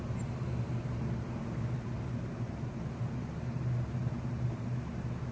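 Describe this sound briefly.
Hot oil sizzling steadily in a kadai as balls of batter deep-fry, over a constant low hum.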